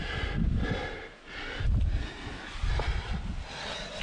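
A rock climber's heavy breathing, close to the microphone, as he works up a granite crack. Uneven low rumbles of wind or handling on the microphone, loudest about two seconds in, and a couple of light knocks.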